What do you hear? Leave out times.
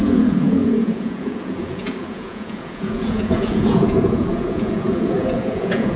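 Steady road and engine noise heard from inside a car moving through city traffic.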